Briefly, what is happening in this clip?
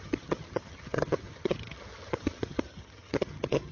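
Aerial fireworks bursting.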